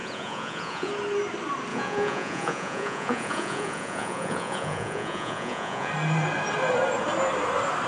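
Street ambience: a steady bed of traffic noise with a siren wailing early on and faint voices, and a swell of noise rising in pitch near the end.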